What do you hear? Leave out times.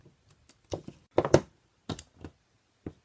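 Irregular light taps and knocks of craft supplies being handled and set down on a tabletop.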